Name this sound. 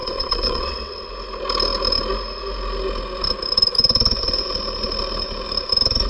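daxophone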